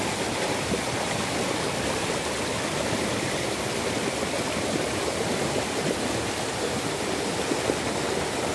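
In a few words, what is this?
stream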